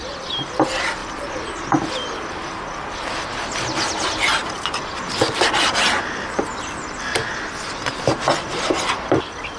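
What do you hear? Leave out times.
A knife cutting raw lamb into chunks on a wooden cutting board: irregular sharp knocks of the blade against the wood, with quieter scraping and slicing between them.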